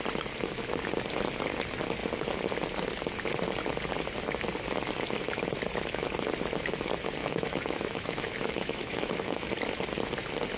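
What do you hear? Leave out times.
Steady rain: an even hiss thick with individual drops striking close by, at a constant level.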